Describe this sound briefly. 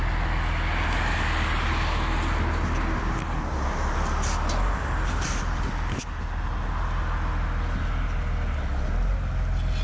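Volvo motor grader's diesel engine running steadily with a deep drone and a faint whine over it, as the machine grades gravel.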